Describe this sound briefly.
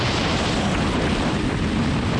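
Honda dirt bike running under way on a dirt track, its engine mixed with heavy wind buffeting on the microphone.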